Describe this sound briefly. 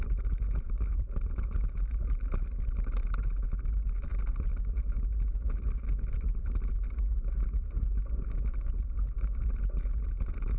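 Mountain bike rolling over a gravel track, heard through the rider's action camera: steady loud wind rumble on the microphone with the rattle and crunch of tyres on loose stones.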